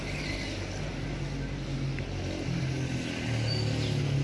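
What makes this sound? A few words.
vehicle engine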